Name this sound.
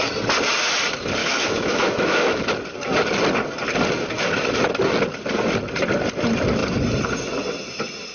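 car crash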